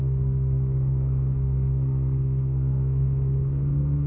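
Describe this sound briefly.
Car engine and tyre noise heard from inside the cabin while driving up a mountain highway.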